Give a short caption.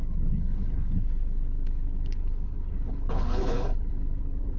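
Inside a car's cabin: steady low engine and road rumble of a car moving slowly through a parking manoeuvre.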